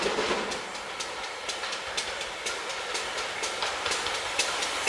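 Steam locomotive hauling a passenger train approaching round a bend, heard as a steady hiss with a sharp regular beat about twice a second.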